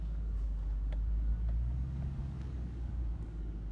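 A truck driving slowly on a dirt forest trail, heard from inside the cab: a steady low rumble of engine and tyres, with a few faint clicks.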